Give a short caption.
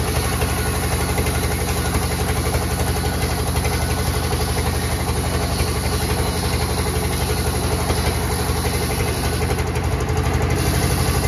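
Large sawmill band saw running steadily, its blade cutting lengthwise through a thick log slab that is being fed along the carriage.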